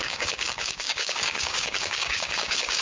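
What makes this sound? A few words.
cocktail shaker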